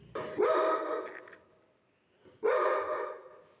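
A Labrador dog barking twice, the barks about two seconds apart, each loud at the start and trailing off.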